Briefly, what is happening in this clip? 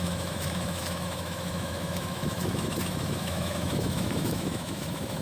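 Kubota combine harvester's diesel engine and threshing machinery running steadily under load while cutting rice: a constant drone with a steady higher hum over it.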